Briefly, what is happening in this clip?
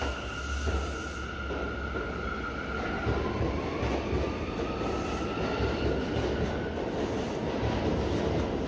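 Bombardier R179 subway train pulling out of an underground station.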